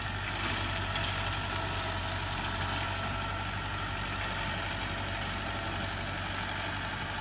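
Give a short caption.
Tractor diesel engine running steadily under load while a rear-mounted flail mulcher shreds grass and brush.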